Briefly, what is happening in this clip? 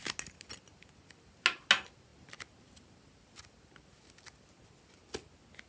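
A striped plastic pumpkin toy being handled and pulled apart in the hands: scattered short scrapes and clicks.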